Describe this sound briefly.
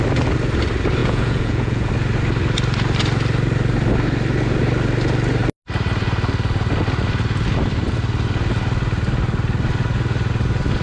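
Motorcycle engine running steadily as the bike rides along, with wind and road noise.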